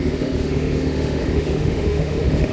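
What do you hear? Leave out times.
Side-by-side utility vehicle's engine running steadily as it drives across a lawn, growing louder as it comes closer.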